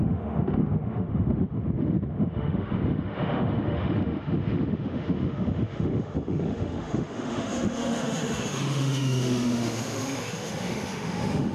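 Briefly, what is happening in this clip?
ATR twin-turboprop airliner on landing approach passing low overhead.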